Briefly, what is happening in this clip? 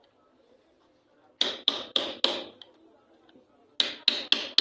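Hammer blows on an electric water pump motor, knocking its core out of the housing.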